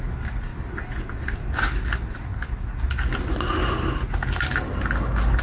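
Light plastic clicks and taps of a thumb pressing the buttons on a Honeywell programmable thermostat, with one sharper click a little before the end, over a faint low hum.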